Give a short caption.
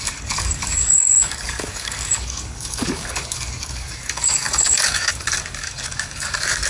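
Handling noise from a long fishing rod and spinning reel being recast: scattered clicks and rustles.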